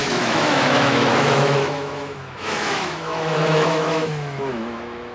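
Ferrari Testarossa flat-12 engine accelerating hard: the pitch climbs, drops at a gear change about two seconds in, climbs again, then falls away as the sound fades near the end.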